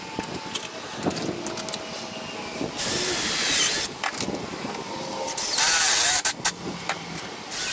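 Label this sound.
cordless drill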